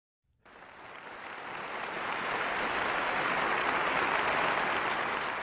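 Audience applauding, starting suddenly under a second in, swelling, then dying down near the end.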